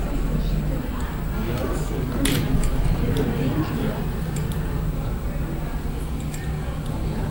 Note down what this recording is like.
at an media exhibition at düsseldorf malkasten building, soundmap nrw - social ambiences and topographic field recordings